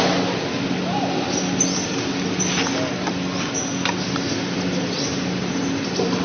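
Outdoor ambience: short high chirps repeat about once a second over a low steady hum. A single brief knock a quarter of half a second in is the loudest sound.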